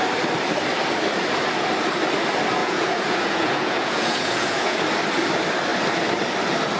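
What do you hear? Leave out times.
A miniature steam railway train running on a raised track, heard from on board behind the locomotive: a steady rumble and rattle of the wheels on the small rails.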